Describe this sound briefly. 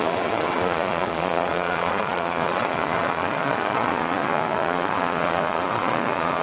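O-scale model train running on its track, a steady mechanical rumble of motor, gears and wheels on the rails.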